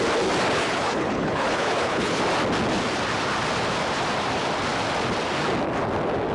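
Heavy wind rush buffeting the camera microphone in a moving car, with road noise underneath, easing a little near the end.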